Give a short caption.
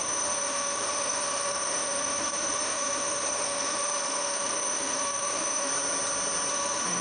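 Hafco HM 54GV milling machine running, its spindle and motor giving a steady high whine as an end mill cuts aluminium.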